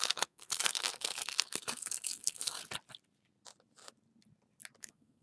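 Plastic packaging crinkling as a packet of gem stickers is handled: a dense crackly rustle for about three seconds, then a few scattered light clicks and rustles.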